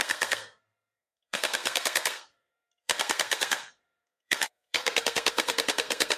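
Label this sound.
adjusting instrument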